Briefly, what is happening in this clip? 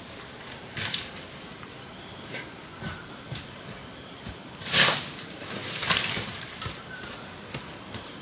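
Steady high-pitched drone of rainforest insects, crickets or cicadas, with scattered crunches and snaps of footsteps and hands in dry leaf litter and bamboo twigs.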